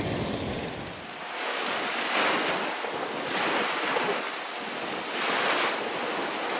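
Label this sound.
ocean waves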